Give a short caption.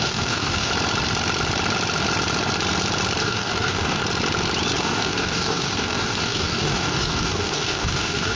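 Paramotor engine idling steadily at an even level.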